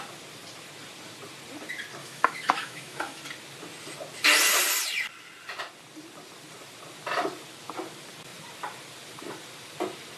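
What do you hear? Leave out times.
Flat wooden stick spreading and scraping glue onto wood blocks: repeated sticky scrapes and clicks, with light knocks as the blocks are handled and pressed together on a plastic-sheeted bench.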